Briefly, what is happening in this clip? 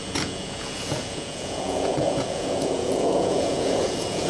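Razor knife cutting excess PEI sheet along the edge of a steel build plate: a few faint clicks.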